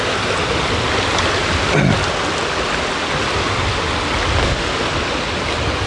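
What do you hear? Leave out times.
Steady rush of flowing stream water.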